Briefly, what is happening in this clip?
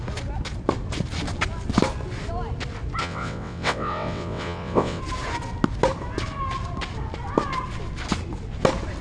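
Tennis ball struck back and forth in a baseline rally: sharp pops of the ball on a racket's strings, including the near player's Head Extreme MP 2022.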